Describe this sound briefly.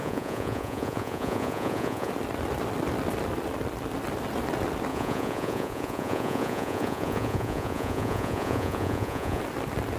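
Heavy rain falling steadily on an umbrella held overhead and on a wet paved lane, a constant even hiss of dense drops.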